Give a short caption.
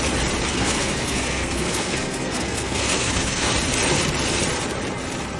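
Storm wind and heavy rain in a loud, steady rushing noise, with a low wind rumble on the microphone.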